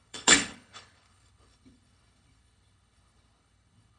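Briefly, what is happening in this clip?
A utensil cutting a slice from a baked dish in a nonstick frying pan, knocking and scraping against the pan.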